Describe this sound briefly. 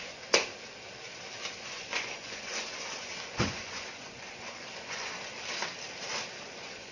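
Pork adobo simmering in a lidded skillet: an uneven sizzling, bubbling hiss that swells and fades, with three sharp pops along the way.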